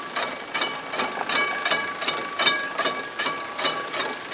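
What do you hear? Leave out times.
Rusty old military jeep being pushed by hand.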